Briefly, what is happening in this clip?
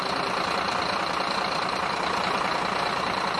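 Fire engine idling steadily.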